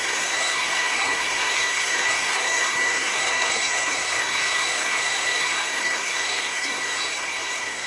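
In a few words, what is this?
mixer grinder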